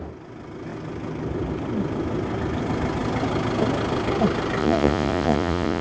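A vehicle engine idling amid steady outdoor street noise, with faint voices in the background.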